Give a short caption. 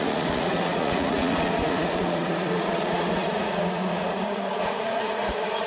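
A full field of Formula Renault 2.0 single-seaters, running 2.0-litre four-cylinder engines, accelerating away from a race start. Many engines at high revs overlap in one loud, dense sound.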